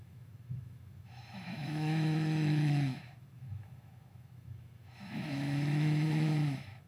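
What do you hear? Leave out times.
A woman snoring.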